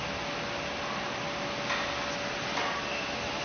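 Steady rushing background noise of a workshop, with a faint constant hum and two light clicks about one and a half and two and a half seconds in.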